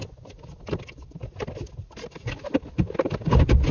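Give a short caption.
Hands fitting a stereo head unit into a BMW Z4's dashboard: scattered clicks, knocks and rattles of plastic, metal casing and wiring connectors.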